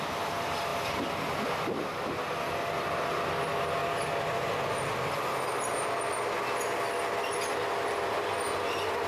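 Electric locomotive running light, rolling slowly along a station platform: a steady hum with a held whine, growing louder as it comes closer.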